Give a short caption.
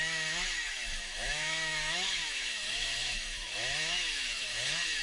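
Petrol chainsaw revved up and down over and over while cutting through brush and small branches, its engine pitch climbing under throttle and falling back in short dips toward idle between cuts.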